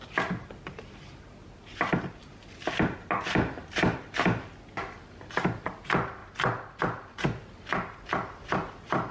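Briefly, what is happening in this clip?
Kitchen knife chopping green onions on a wooden cutting board. Two single cuts come first.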